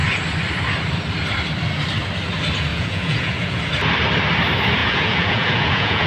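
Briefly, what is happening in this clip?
Loaded freight train wagons rolling past steadily on the rails, their wheels running over the track.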